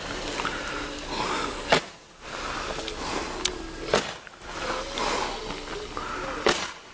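Roman-candle-type firework shooting balls of fire into the air, each shot a sharp pop: three pops, about two to two and a half seconds apart.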